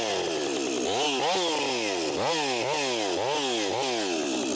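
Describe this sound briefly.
Ported Husqvarna 562 XP Mark II two-stroke chainsaw running on its lower-flow summer air filter.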